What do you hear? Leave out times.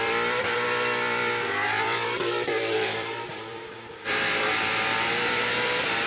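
Ford Mustang RTR drift car's V8 engine revving hard, its pitch rising and falling repeatedly as it is driven sideways, with tyre squeal. The sound jumps abruptly a few times between shots.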